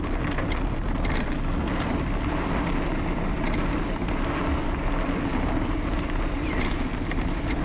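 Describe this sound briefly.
Mountain bike descending a dirt trail at speed: wind buffeting the microphone over steady tyre and trail noise, with frequent small knocks and rattles from the bike.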